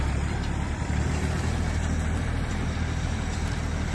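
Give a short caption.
JCB 3DX backhoe loader's diesel engine running under load as the backhoe arm digs and swings soil.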